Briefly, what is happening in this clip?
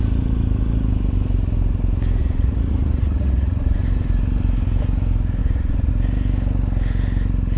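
BMW R1250 GS boxer-twin engine running at low speed.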